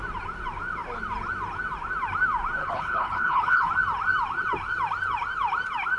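A siren sounding a rapid yelp, its pitch sweeping up and down about three times a second, over the low rumble of the car on the road.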